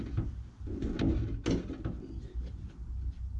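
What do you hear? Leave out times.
Clunks and clicks of car parts being handled and fitted by hand at the front bumper mounting, over a low rumble.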